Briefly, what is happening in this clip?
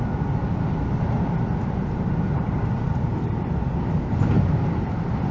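Steady running noise of a Keihan Rakuraku limited express train, heard from inside the carriage: an even, low rumble of the train travelling at speed along the track.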